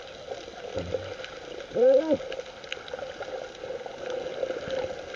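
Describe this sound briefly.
Water gurgling and sloshing around a fishing boat over a steady hum, with a couple of short calls and a sharp click.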